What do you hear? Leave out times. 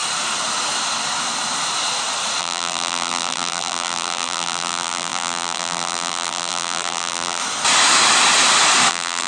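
Steam locomotives hissing as steam vents around their cylinders.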